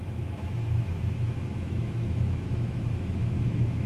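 Low, steady rumble of a twin-engine widebody jet airliner rolling out on the runway after touchdown, heard from a distance.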